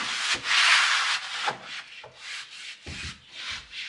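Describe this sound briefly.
Repeated rubbing and scraping with soft knocks in between, coming and going in spells.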